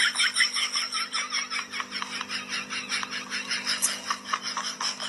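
Ostriches pecking rapidly at a plastic basin, making a fast, continuous run of hard taps, roughly eight or more a second.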